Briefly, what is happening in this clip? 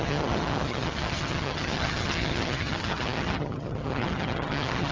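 Wind buffeting the microphone of a skier's action camera while skiing downhill, a steady heavy rumble, with the hiss of skis sliding on the snow.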